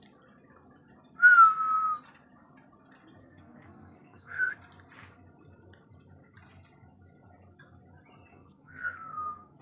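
Pied starling (pied myna) giving three whistled calls, each a clear note falling slightly in pitch: a long one about one and a half seconds in, which is the loudest, a short one near the middle, and another falling whistle near the end.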